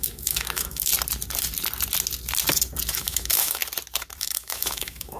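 Clear plastic card toploaders and sleeves being handled and slid against each other, giving irregular light clicks and rustles, with one sharper click about two-thirds of the way in.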